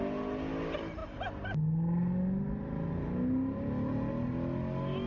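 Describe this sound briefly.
Lexus RC F's 5.0-litre V8 accelerating hard through an Armytrix header-back exhaust, heard from inside the cabin, its note climbing in pitch.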